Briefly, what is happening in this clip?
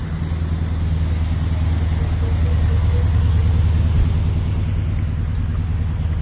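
Steady low rumble of an idling vehicle engine, unchanging throughout.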